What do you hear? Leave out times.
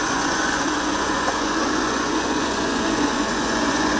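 Xiaomi Mi Robot Vacuum Mop Pro robot vacuum running, its suction fan and brushes making a steady whir with a few low thumps.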